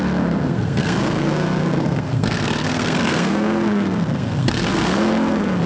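Toyota 1UZ V8 engine running on a stand and revved by hand at the throttle: the tail of one rev at the start, then three blips, the pitch climbing and falling back each time, with a short settle near idle in the middle.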